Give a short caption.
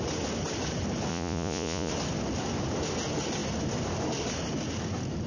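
New York City Subway train cars rolling past close at wheel level: steel wheels on the rails with a steady rumble and many sharp wheel clicks.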